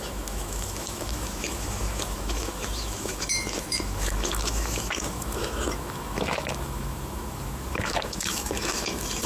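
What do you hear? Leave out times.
Close-miked eating sounds: a person chewing and biting food.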